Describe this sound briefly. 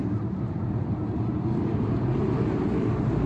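A pack of BriSCA F1 stock cars' V8 engines racing round a shale oval: a loud, continuous, overlapping engine drone that stays fairly steady.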